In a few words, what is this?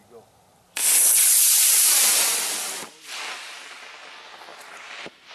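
model rocket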